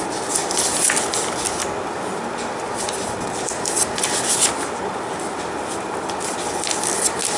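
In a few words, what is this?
paper pages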